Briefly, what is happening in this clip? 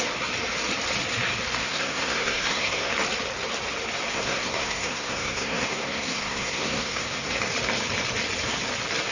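Egg flatbread (anda poli) sizzling as it fries on a hot pan.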